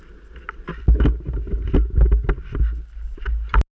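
Strong blizzard wind buffeting the microphone in irregular gusts, with sharp crackles throughout. The sound cuts off suddenly near the end.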